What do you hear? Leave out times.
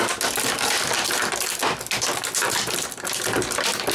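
Clear plastic bag crinkling and crackling continuously as it is handled and pulled open.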